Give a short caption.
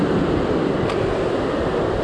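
Ocean surf breaking and washing over rocks, mixed with wind buffeting the microphone, as a steady rushing noise.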